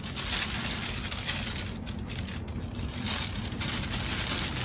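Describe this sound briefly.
Plastic wrapping crinkling and rustling as items are handled and packed into a box.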